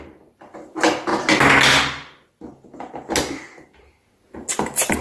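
Plastic toy kitchen oven door and parts being handled: knocks and a loud plastic clatter about a second in, a single click a little later, and a quick run of sharp plastic clicks near the end.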